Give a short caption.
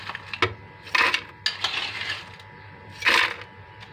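Crushed ice being tipped from a bowl into a blender jar, rattling against the jar in several short bursts.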